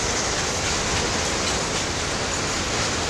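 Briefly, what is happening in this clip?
A long freight train of steel open-top wagons rolling past at close range: a steady, loud rumble and clatter of wheels running over the rails.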